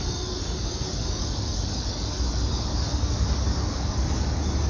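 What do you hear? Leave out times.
Steady chorus of insects droning in the trees, over a low, steady rumble on the microphone.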